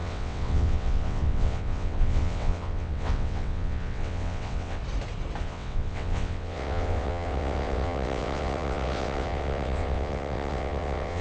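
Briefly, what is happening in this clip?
Freight cars rolling past on jointed rail, the wheels thumping and clicking over the rail joints.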